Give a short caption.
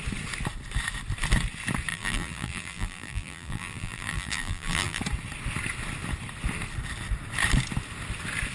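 Mountain bike riding fast down a rough gravel trail, heard from on the bike: a constant low rumble of tyres and wind with steady rattling and crunching over stones, and a few loud sharp knocks from hard bumps.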